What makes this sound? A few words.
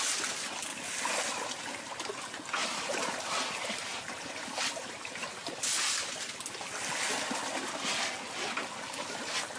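fish splashing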